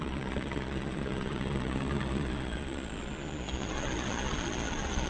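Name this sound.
engine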